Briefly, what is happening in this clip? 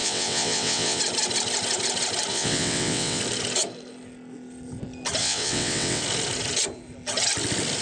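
Single-cylinder Valach 60 engine of a large-scale RC Fokker D.VII biplane running with its propeller turning.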